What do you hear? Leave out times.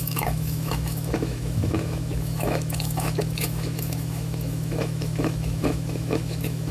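Bar chalk being bitten and chewed close to the microphone: a run of dry, brittle crunches and crackles as the block breaks and is ground between the teeth. A steady low hum runs underneath.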